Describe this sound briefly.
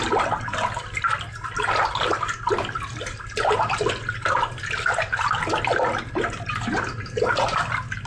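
A spoon stirring water in a bowl, with sloshing and splashing and a few sharper knocks.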